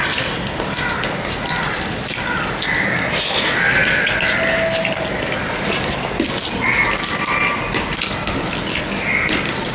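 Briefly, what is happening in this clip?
Wet eating sounds: fingers squishing and mixing rice with curry on a steel plate, and mouth clicks and smacks of chewing.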